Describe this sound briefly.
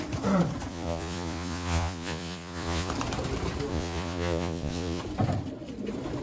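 A loft full of racing pigeons cooing, with scattered short flutters and clatters of wings among the calls.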